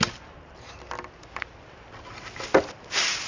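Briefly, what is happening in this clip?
Dry crunching and crackling, with several separate sharp snaps.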